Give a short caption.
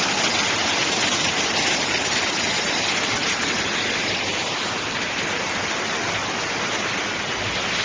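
Steady rushing of water, like a rain-swollen stream running through landslide debris.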